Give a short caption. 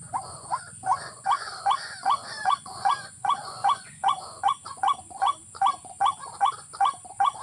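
White-breasted waterhens calling.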